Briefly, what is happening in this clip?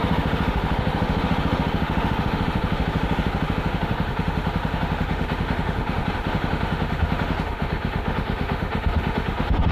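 Small motorcycle engine starting abruptly and idling with a fast, even beat.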